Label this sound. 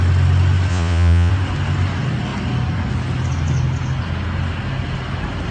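vehicle engine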